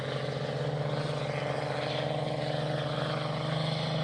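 Pulling vehicle's engine held at high revs under load, dragging a weight-transfer sled down a dirt pulling track: a steady, loud drone.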